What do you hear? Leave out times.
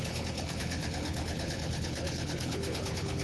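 JCB 3DX backhoe loader's diesel engine running steadily while it works the backhoe arm and bucket.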